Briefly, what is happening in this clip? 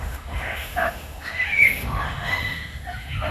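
Farmyard animal calls: short, scattered pitched calls from animals such as birds and chickens over a low steady rumble.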